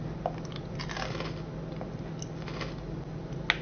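A person quietly chewing a bite of a soft chocolate-glazed wafer bar with caramel, peanuts and raisins, with faint crackly mouth sounds and one short sharp click near the end, over a steady low hum.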